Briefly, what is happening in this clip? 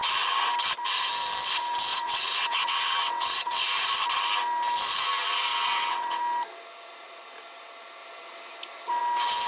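A carbide-tipped turning tool cutting into the inside of a spinning wooden bowl on a lathe as it is hollowed out: a rough scraping hiss with many small knocks and a steady whine.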